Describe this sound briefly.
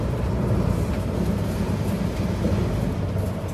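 Isuzu Erga city bus under way, heard from inside the cabin: steady engine and road noise.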